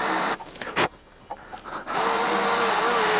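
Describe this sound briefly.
Hand-held electric drill boring into a broken steel bolt, its motor running at a steady pitch.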